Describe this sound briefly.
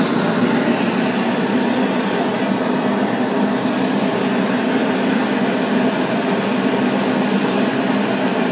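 Gas blowtorch burning steadily: a loud, even rushing hiss with no breaks, heating the bronze for a copper nitrate patina.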